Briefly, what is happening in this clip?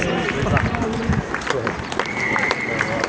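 Shouting voices on a rugby field during open play.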